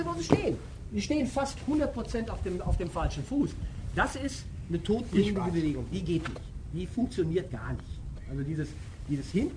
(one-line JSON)
{"title": "mettmann, golfclub, trainingsstunde", "date": "2008-04-19 10:50:00", "description": "anweisungen des trainers, abschläge, übungen - mittags im frühjahr 07\nproject: : resonanzen - neanderland - social ambiences/ listen to the people - in & outdoor nearfield recordings", "latitude": "51.28", "longitude": "7.00", "altitude": "183", "timezone": "Europe/Berlin"}